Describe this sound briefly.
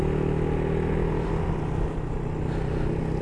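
Honda Wave110i's small single-cylinder four-stroke engine running steadily while the motorcycle is ridden, with wind and road noise.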